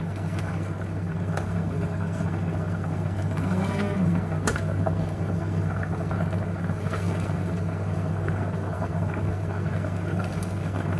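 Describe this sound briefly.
Ladlefuls of chicken broth poured through a mesh strainer into a pan of sauce, with light clinks of the metal ladle, over pots simmering on a gas stove and a steady low hum.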